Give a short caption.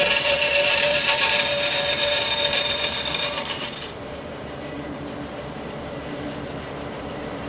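Bandsaw cutting through a metal strip, a loud harsh rasp over the saw's steady running tone.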